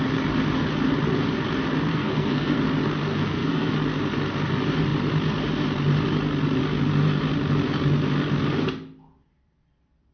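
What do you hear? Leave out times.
Small electric food processor running, its blades mincing raw chicken chunks.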